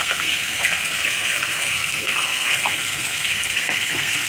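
Steady sizzle of prawns frying in mustard oil, with water dripping and a few soft clicks as wet shredded dried cabbage is squeezed and drained in a steel colander.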